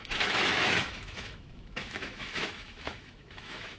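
Bubble-wrap packaging bag crinkling and rustling as it is handled, loudest in a burst during the first second, then quieter irregular crackles.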